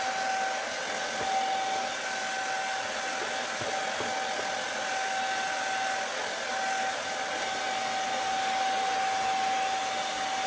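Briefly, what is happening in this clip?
Handheld hair dryer running steadily, a steady whine over a rush of blown air.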